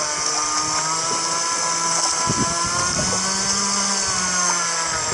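Small boat engine running steadily, its pitch wavering slightly, with a few short knocks about two to three seconds in.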